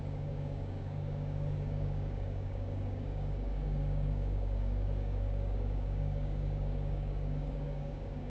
Świnoujście, Polska - Ferry Tales
Zoom F6, Superlux S502, Rode NTG4. Karsibor 4 Ferry on the go. Karsibór ferry is one of my very first and intimate noise experiences. Since next summer it will be shut down. So I decided to record it as extensibely as much as posiible and prepare VR sound experience. This is one of first day (night) recordings. Hot and calm august nigth, no people, empty ferry.
Just before the Ferry stops running (someday in 06.2023) I would like to arrange a festival of listening to it. Stay tuned.